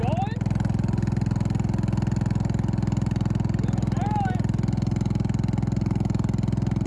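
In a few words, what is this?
lawn mower engine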